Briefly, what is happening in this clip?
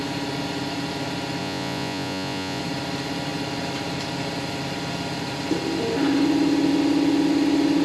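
3D printer running: its fans hum steadily.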